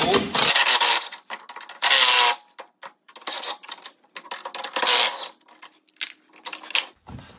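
10 mm socket ratchet working the snowmobile's track tensioner adjuster bolts to slacken the track, in several short bursts of ratcheting with scattered metal clicks between them.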